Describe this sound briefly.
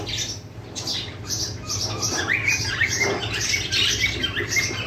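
Cockatiel chick begging in the nest box.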